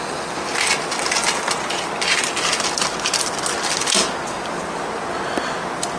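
A small plastic packet of Wilson crane swivels being handled and the little metal swivels tipped out onto a mat: faint rustling and light clicks, with one sharper click about three and a half seconds in.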